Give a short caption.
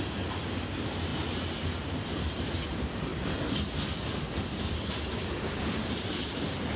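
Norfolk Southern stone train's freight cars rolling past at a steady pace: a continuous rumble with the clickety-clack of wheels on the rails.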